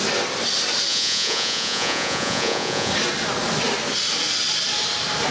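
Three-cylinder Royal Scot class 4-6-0 steam locomotive 46115 'Scots Guardsman' moving off slowly, steam hissing from its cylinder drain cocks in repeated surges about once a second.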